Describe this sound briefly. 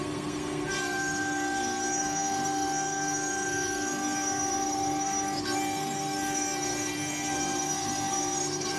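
CNC router's air-cooled HSD spindle cutting grooves into white-faced panels: a steady machine hum with a high whine and the noise of the cutting.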